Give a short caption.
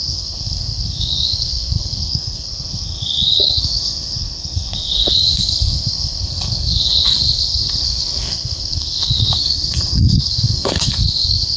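Forest insects.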